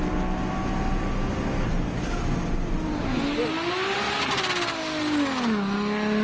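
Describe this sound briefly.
Nissan S13 drag car's engine at full throttle down the strip, heard first from inside the cabin.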